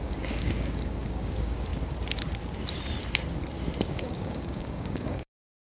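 Open wood fire crackling, with scattered sharp pops and ticks over a low rumble. The sound cuts off to dead silence about five seconds in.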